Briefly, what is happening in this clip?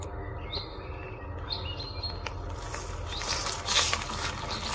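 Songbirds chirping in a forest.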